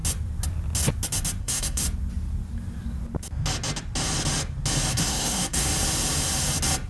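Radio static: crackling bursts of hiss that cut in and out, short and rapid at first, then longer stretches of steady hiss, stopping abruptly near the end to leave only a faint low hum.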